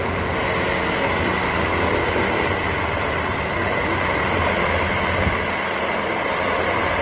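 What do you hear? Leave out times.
DJI Matrice 300 quadcopter's propellers whirring steadily as it hovers and manoeuvres, with a constant high tone.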